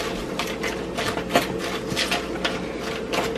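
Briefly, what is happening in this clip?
A metal fork tossing dressed salad in a plastic container.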